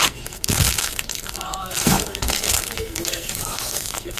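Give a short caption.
Foil-wrapped trading-card packs from a 2018 Topps Stadium Club baseball hobby box crinkling and rustling as they are pulled out and handled.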